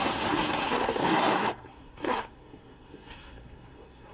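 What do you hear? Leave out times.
A person slurping noodles.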